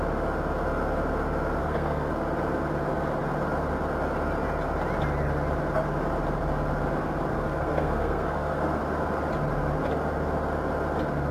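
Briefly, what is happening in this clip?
Backhoe loader's diesel engine running steadily as it works.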